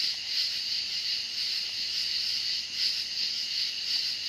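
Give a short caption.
A steady, high-pitched chorus of night insects, chirring with a slight regular pulse.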